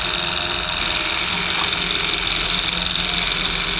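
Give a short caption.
A few sharp button clicks on a LEGO Technic Control Center.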